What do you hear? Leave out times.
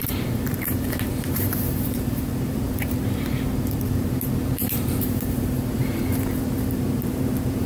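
Steady low electrical-type hum, with a scattering of small sharp clicks from metal surgical instruments, a needle driver and forceps, as suture is handled.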